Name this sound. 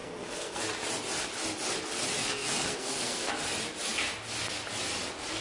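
rubbing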